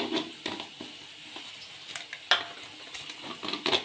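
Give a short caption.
Irregular sharp clicks and knocks of a plastic spice jar and its plastic scoop being handled over a small steel bowl and set down on the counter as turmeric is spooned out.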